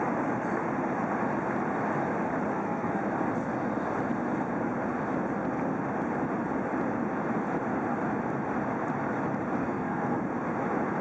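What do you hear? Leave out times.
Steady running noise of an E5 series Shinkansen at high speed, heard from inside the passenger cabin.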